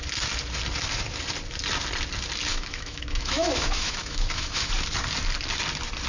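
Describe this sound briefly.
Off-camera kitchen handling noises: a steady rustling and crinkling with scattered small clicks and knocks.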